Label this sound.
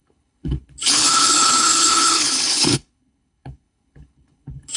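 power tool motor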